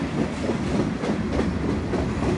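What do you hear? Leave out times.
Freight train cars rolling past: steel wheels rumbling steadily along the rails.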